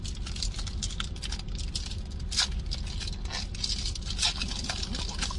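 Pokémon trading-card booster packs being handled: foil wrappers crinkling and cards rustling and tapping in quick small ticks. There is one sharp click about two and a half seconds in, over a steady low hum.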